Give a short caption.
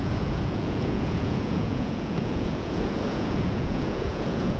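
Whitewater rapids rushing steadily around a kayak running them, with wind noise on the microphone.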